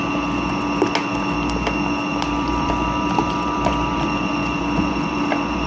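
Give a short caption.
A metal spoon stirring rice-flour and egg batter in a plastic container, giving irregular light clicks and scrapes. Under it runs a steady electrical hum with a fixed whine, like a fan or appliance.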